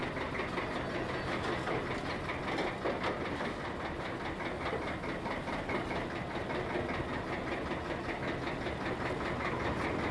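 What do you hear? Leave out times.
A combustion engine running steadily at idle with a fast, even knocking beat.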